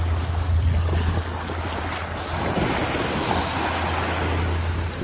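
Small waves washing onto a sandy shore, with wind buffeting the microphone as a steady low rumble that drops away near the end.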